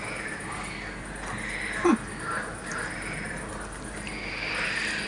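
Crickets chirping in a steady pulsing trill, with a man's short falling 'mm' hum about one and a half seconds in as he chews.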